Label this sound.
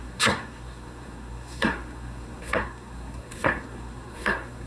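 knife chopping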